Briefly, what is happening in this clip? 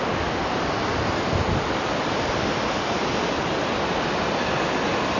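Durango & Silverton narrow-gauge steam train approaching slowly to stop, heard over a steady rushing noise.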